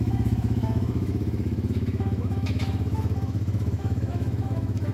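Engine idling steadily, with a fast, even low pulse.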